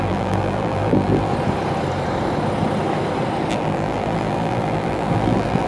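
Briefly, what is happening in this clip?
Heavy diesel engines of a Kobelco excavator and a six-wheel dump truck running, their pitch rising and falling as the loaded truck pulls away.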